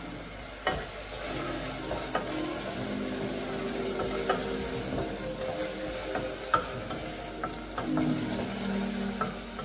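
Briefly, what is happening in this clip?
Diced vegetables sizzling in a stainless steel pot while a wooden spoon stirs them.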